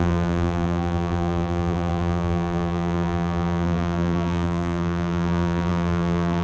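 Boat travel lift's engine running steadily with a low, even hum.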